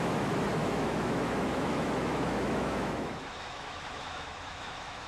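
Steady engine and machinery noise from a tracked amphibious assault vehicle moving across a ship's well deck. About two and a half seconds in it drops to a quieter steady hum.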